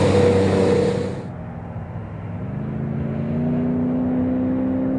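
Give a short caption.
Off-road race trucks' engines revving hard as they run flat out past on a dirt course, one after another, the engine note climbing and dropping through gear changes.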